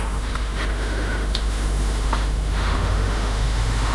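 A steady low hum under faint rubbing as a small craft iron is pushed along a fabric strip that is folding through a plastic bias-tape folding tool on an ironing board.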